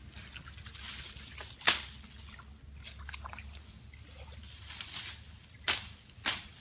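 Bare feet splashing and squelching through shallow muddy water. There is one sharp splash about one and a half seconds in, then a run of four steps near the end.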